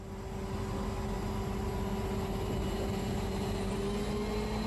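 A motor running steadily: a low rumble under a held hum, swelling in over the first second, with the pitch of the hum rising slightly near the end.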